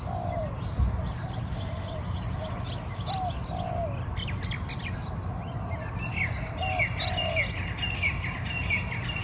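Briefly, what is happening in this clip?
Dawn chorus of Hawaiian birds: many high chirps.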